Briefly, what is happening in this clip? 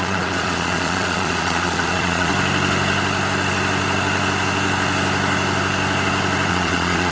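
Ebro 460 tractor's Perkins four-cylinder diesel engine running steadily at a constant speed while it powers the hydraulic crane.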